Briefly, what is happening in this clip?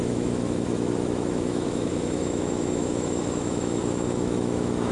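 A steady low hum made of several even tones, with a faint high whine above it.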